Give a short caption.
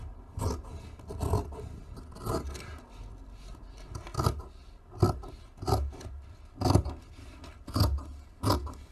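Scissors cutting through painted fabric along a paper pattern.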